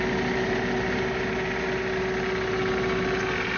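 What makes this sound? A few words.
excavator engine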